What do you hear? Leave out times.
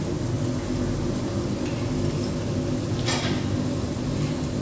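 Korean beef sizzling on a tabletop barbecue grill, a steady hiss over a low hum, with a few light clicks.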